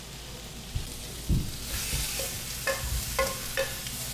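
Sunchokes sizzling in hot olive oil in a skillet, the sizzle growing louder about two seconds in, after a dull knock. In the second half, metal tongs clink sharply against the pan about four times as the sunchokes are moved out onto a plate.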